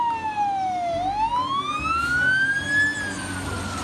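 Fire engine siren in a slow wail: the pitch falls, turns about a second in and rises until about three seconds, then starts falling again. Engine noise runs underneath.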